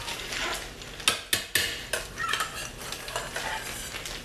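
A utensil scraping, stirring and knocking inside a ceramic slow-cooker crock as thick, foamed-up soap batter is worked back down. It gives a run of scrapes with a few sharp clinks about one and a half seconds in.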